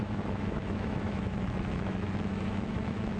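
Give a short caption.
Quadcopter drone's electric motors and propellers running in flight, heard close from the camera mounted on the drone: a loud, steady hum that shifts slightly in pitch now and then, with wind rushing over the microphone.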